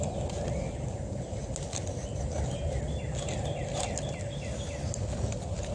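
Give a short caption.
Quickhatch Quicklore knife blade shaving thin curls down a stick of split wood in short, irregular scraping strokes, carving a feather stick.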